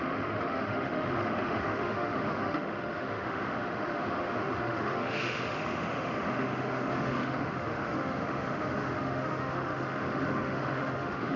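Peterbilt semi truck's diesel engine running steadily as the rig pulls away towing its trailer, with a short hiss of air about five and a half seconds in.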